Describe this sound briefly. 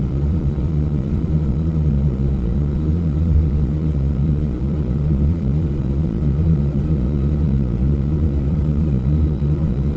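Steady low roar of an Airbus A319's jet engines and rushing air, heard inside the cabin during the climb after takeoff.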